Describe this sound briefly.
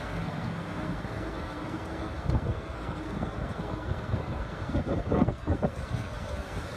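Diesel engine of a 1998 New Holland 655E backhoe loader running as the machine drives along.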